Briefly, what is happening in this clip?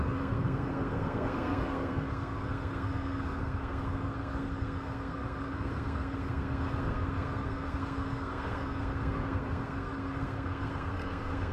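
Jet ski engine running at a steady speed, one constant droning tone that holds its pitch, over a steady rushing noise.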